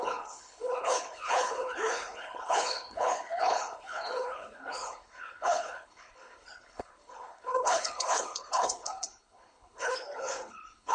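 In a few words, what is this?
dog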